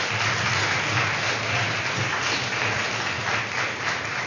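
Audience applauding, a dense patter of many hands clapping that eases off slightly near the end.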